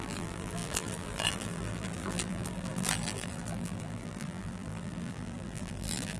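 A steady low rumble of outdoor background noise, with a few light taps and clicks scattered through it.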